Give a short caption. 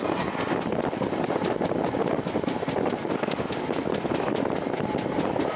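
Passenger train running at speed, heard from on board: a steady rush of wheels on rail with a fine, rapid rattle of clicks throughout.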